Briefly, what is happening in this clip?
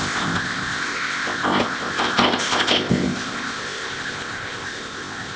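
Board-loading conveyor line of a drying tunnel running: belt conveyors and rack drive make a steady mechanical hum with faint steady tones.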